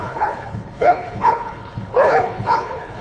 Valparaíso is a city of dogs, they're all over the place. Here at Plaza el Descanso, an bunch of them seems to have fun chasing cars at night. It's not clear what exactly attracts them, maybe the sound of the brakes, tyres or something inaudible to humans, however, they attack really tough, biting the wheels jumping against he running vehicle. People seem to be used to this spectacle, it doesn't draw much attention at all.